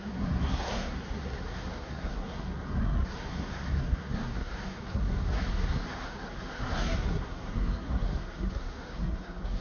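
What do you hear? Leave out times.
Inside a car driving on a wet road: steady engine hum and low road rumble.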